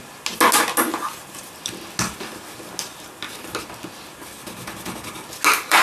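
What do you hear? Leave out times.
Paper and cardstock pages being handled and pressed together on a tabletop.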